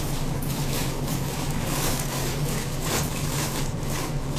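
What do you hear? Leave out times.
Clear plastic packaging crinkling and rustling as a saree is handled and slid out of its bag, with several louder crackles.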